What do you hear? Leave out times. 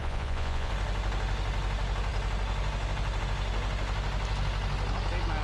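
Diesel engine of a Thaco truck overloaded with acacia logs, running steadily under the heavy load.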